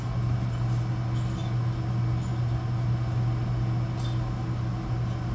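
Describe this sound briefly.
A steady low hum at constant pitch, with a few faint ticks.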